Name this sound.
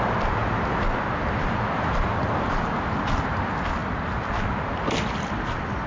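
footsteps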